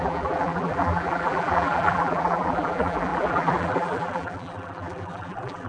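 A vehicle going by on a road, its steady noise swelling to a peak about two seconds in and fading after about four and a half seconds.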